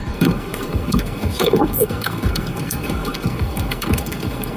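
Light, irregular metallic clicks and clinks of a socket wrench and extension bar on the oil filter housing cap as it is being unscrewed. The loudest clicks come about half a second and one and a half seconds in.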